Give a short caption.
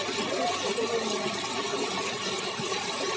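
Steady outdoor ambience at the water's edge: an even hiss with faint water sounds.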